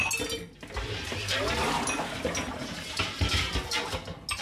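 Ceramic dishes and cutlery clinking as they are handled, with a sharp clatter right at the start. Water runs from a tap for most of the rest.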